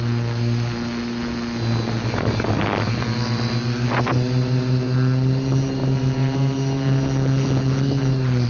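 Multirotor drone's motors and propellers humming steadily, the pitch rising slightly in the second half and dropping back near the end. A brief rush of noise comes about two and a half seconds in and a short crack about a second and a half later.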